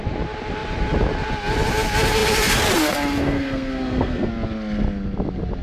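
Honda CBR1000RR's inline-four engine at high revs as the sportbike passes close by about two and a half seconds in. Its pitch drops sharply at the pass, then keeps falling as it pulls away. Wind rumbles on the microphone throughout.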